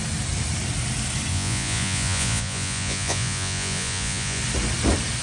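Vegetables stir-frying in a hot nonstick frying pan, with noodles added partway through: a steady sizzle over a low steady hum, with a few sharp clicks.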